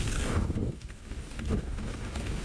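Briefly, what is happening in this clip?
Mountain bike being ridden over a dirt trail: a steady rumble of tyres on the ground, with the rattle and clicks of the bike over roots and bumps.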